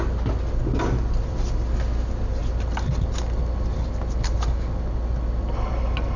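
Scattered light clicks and taps as a fuel rail with its injectors is fitted and pressed down into the intake manifold of a 4.0-litre V8, over a low steady hum. The clearest click comes about a second in, with a few more around three seconds in.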